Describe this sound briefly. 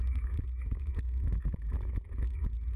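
Wind buffeting the microphone of a mountain bike's action camera on a fast descent, a loud steady rumble, with the bike's tyres on dirt and frequent rattles and knocks as it runs over bumps and roots.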